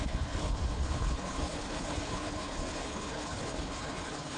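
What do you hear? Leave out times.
2014 Volkswagen Jetta's 1.6-litre inline-four idling steadily. Wind buffets the microphone in low rumbling gusts several times.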